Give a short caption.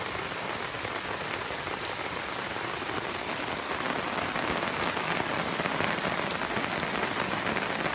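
Heavy rain falling steadily.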